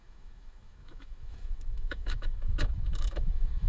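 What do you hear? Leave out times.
A few sharp metallic clicks and taps from a socket wrench as wiring connections under the dashboard are checked and tightened.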